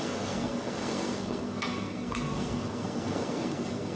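Lift running in its shaft after being called, a steady low hum, with two sharp metallic clicks about half a second apart midway through.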